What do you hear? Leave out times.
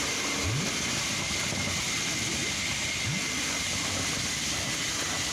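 Concrete pump running: a steady mechanical hiss with a constant high whine as concrete is pushed through the steel delivery pipeline.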